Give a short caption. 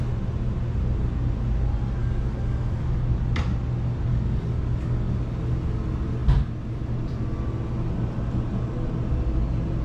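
Steady low machine rumble and hum, with a few sharp clicks and one louder knock late on.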